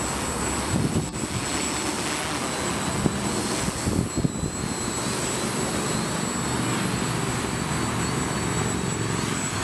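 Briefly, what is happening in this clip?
Small quadcopter's electric motors and propellers buzzing steadily as it hovers low over the ground, holding height on sonar altitude hold.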